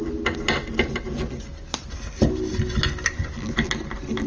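Small clicks and taps of a metal screw, washers and plastic model-kit parts being handled and set into position, with a screwdriver tip meeting the screw head; a few of the clicks are sharper and louder.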